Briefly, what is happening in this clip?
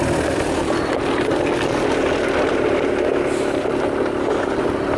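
Off-road vehicle engine running at low speed on a rough dirt track.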